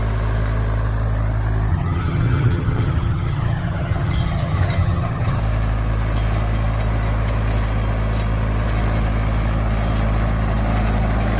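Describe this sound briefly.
A tractor engine runs steadily, driving a Mahindra Super Seeder working through rice stubble.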